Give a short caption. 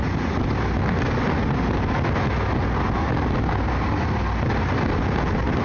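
Large fireworks display with many shells bursting at once, the bangs running together into a steady low rumble.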